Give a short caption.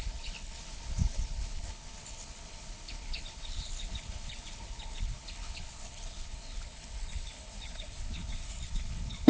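Open-air ambience: a fluctuating low rumble of wind on the microphone, with small birds chirping and trilling now and then.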